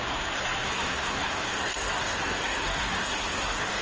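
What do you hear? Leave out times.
Steady outdoor background hiss.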